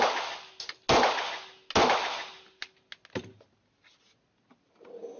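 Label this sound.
pistol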